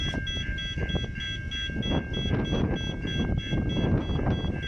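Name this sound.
level crossing bell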